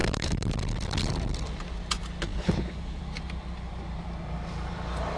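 Engine and road noise of a moving car, heard from inside the cabin, a steady low hum. A few short sharp clicks or rattles come about one and a half to two and a half seconds in.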